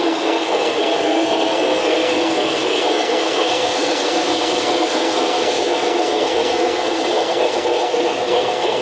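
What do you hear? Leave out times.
O-gauge model trains running on three-rail track: a steady whir of the locomotive motors, with several held tones, over the rattle of the cars' wheels on the rails.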